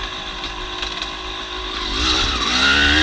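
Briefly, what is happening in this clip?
Yamaha YZ250 two-stroke single-cylinder dirt bike engine, faint, riding under throttle.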